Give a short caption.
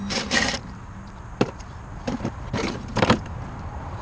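Cordless drill with a socket extension run in short bursts on the bolts that hold a pool pump motor to the pump body, about seven brief bursts with metal clinking between them; one of the bolts is frozen and will not break loose.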